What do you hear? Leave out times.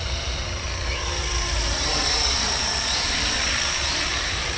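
Electric RC helicopter, an Ikarus Eco 7 in a Bell Jet Ranger body, flying circuits.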